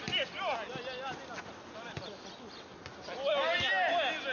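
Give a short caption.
Football players shouting across the pitch, with several sharp thuds of the ball being kicked.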